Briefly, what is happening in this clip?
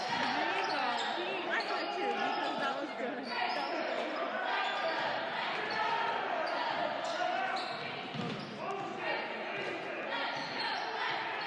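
Basketball being dribbled on a hardwood gym floor under the echoing chatter and shouts of spectators and players.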